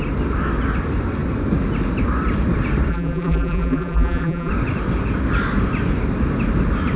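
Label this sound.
crow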